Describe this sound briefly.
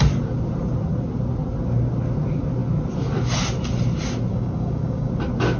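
Steady low room hum.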